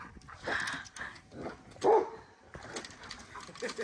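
Pet dog barking in short calls, one loud bark about two seconds in.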